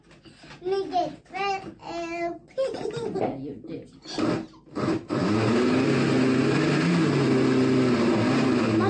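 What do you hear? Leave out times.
Oster countertop blender grinding raw chicken breast chunks into a paste, run in bursts.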